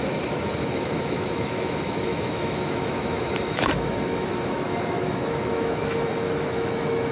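Steady hum of a subway train standing at the platform with its onboard equipment running, a steady tone growing stronger near the end. A single sharp knock about halfway through.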